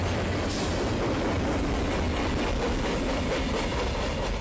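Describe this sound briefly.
Union Pacific diesel locomotives' air horn sounding a short blast.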